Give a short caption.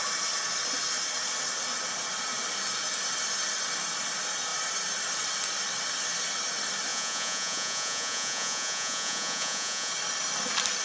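Bathroom sink tap running steadily as soapy hands are rubbed and rinsed under the stream.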